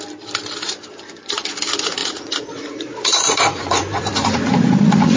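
Light metal clicks, taps and scrapes as a homemade steel angle jig is handled and fitted against square steel tubing, with a louder clatter about halfway through. A low hum comes up in the second half.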